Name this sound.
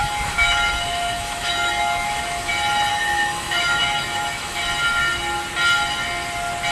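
chimes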